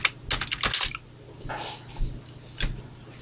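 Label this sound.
clicking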